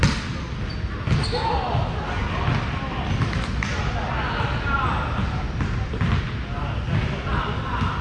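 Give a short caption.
A volleyball being hit and bouncing during play, with a dozen or so sharp irregular smacks, a few short high squeaks, and people's voices in the background.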